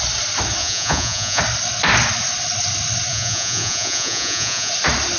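Onions frying in oil in a pan, a steady sizzle, with a few light knocks; the loudest knock comes about one and a half seconds in.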